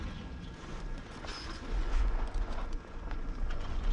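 Skis scraping and hissing over packed piste snow while skiing downhill, with wind rumbling on the microphone; the rumble swells a couple of seconds in and stays loud.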